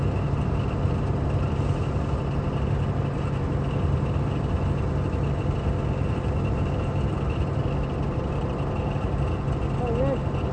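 Engine of a vintage open touring car running steadily as the car drives along, a constant low hum.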